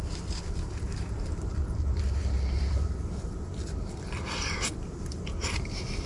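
A man biting into and chewing a slice of pizza, over a low steady rumble; a short noisy burst comes about four seconds in and a smaller one a second later.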